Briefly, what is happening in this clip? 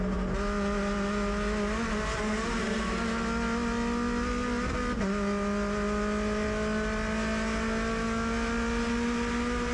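Mazda MX-5 Cup race car's four-cylinder engine heard from inside the cockpit under hard acceleration, its pitch climbing steadily through long pulls broken by a few quick gear changes.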